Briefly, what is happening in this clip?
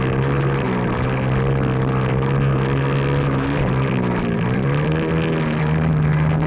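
A 50cc pit bike engine heard close up from on board, running at high revs.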